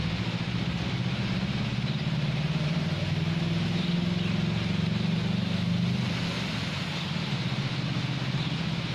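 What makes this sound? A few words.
vehicle engine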